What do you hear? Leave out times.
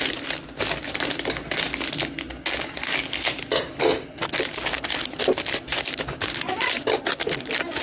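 Foil-lined plastic snack-cake wrappers crinkling and crackling as they are snipped open with scissors and peeled back, in a dense, irregular run of sharp crackles.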